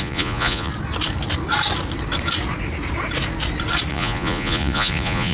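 Tiny spoon stirring crisp fried potato chips in a small clay bowl: faint, scattered clicks, scrapes and crackles as the chips are turned.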